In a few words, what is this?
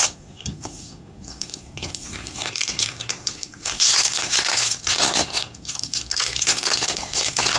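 card pack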